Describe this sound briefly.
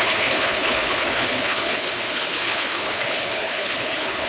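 Vacuum cleaner running steadily with a constant high whine over a rushing hiss as it sucks white powder out of a rug.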